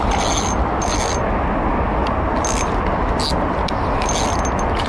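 Spinning reel being cranked to bring in a hooked fish: short spells of whirring from the rotor and gears every second or so, with a sharp click about four seconds in, over a steady hiss.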